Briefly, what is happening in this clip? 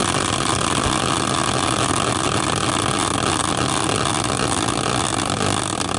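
Caster wheel used as a team-logo prize wheel, spun hard by hand and whirring on its axle with a steady hiss that slowly fades as it loses speed.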